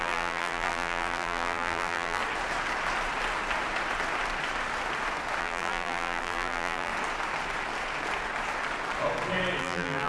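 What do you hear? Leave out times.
Audience applauding in a concert hall.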